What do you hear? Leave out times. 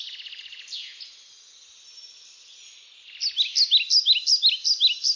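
Birds chirping over a dense, rhythmic insect chorus.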